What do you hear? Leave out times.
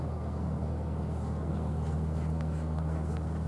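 Steady low engine drone with a deep hum that thins briefly a few times, over a broad rushing background.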